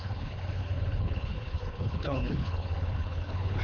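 Motorcycle engine running steadily at low speed, a low even hum.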